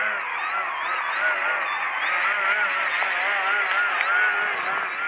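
Small electric RC plane's SunnySky X2204 1800KV brushless motor and propeller whining as the plane hangs nose-up at low level. The pitch wavers up and down over and over as the throttle is worked.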